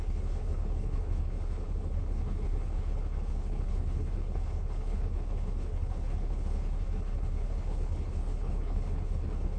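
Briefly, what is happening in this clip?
Heavy diesel truck engine running steadily, a low rumble heard from inside the cab while the truck moves off slowly.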